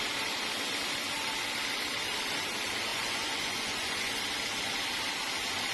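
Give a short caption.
Sawmill band saw running steadily and sawing through a teak log, a constant machine noise with a high whine.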